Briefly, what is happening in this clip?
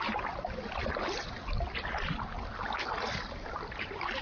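Kayak paddling: a carbon paddle's blades dipping and splashing in the water stroke after stroke, with water lapping and a few low thumps.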